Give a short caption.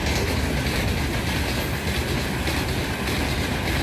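A freight train hauled by ER20CF and TEM-LTH diesel locomotives approaches.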